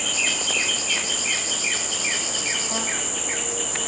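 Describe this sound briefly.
Insects droning steadily on one high note.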